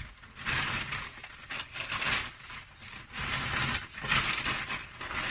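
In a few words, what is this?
soil bag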